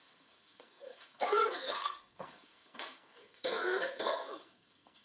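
A man coughing in two loud fits about two seconds apart.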